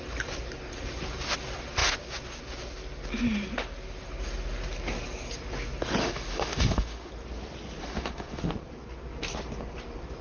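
Handling knocks: one sharp knock about two seconds in and a couple of heavier thumps around seven seconds, over the steady low hum of a room fan.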